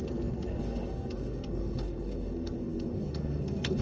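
Dodge Charger SRT Hellcat's supercharged 6.2-litre Hemi V8 running at low revs as the car slows, heard inside the cabin as a steady low rumble. A light, regular ticking comes about three times a second.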